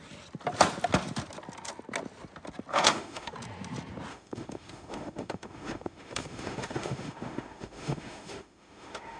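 Irregular knocks, clicks and rustling of trapping gear, a plastic crate and bagged bait being handled in snow, with a sharp knock at the start and another a little over two and a half seconds in.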